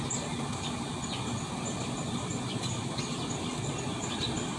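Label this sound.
birds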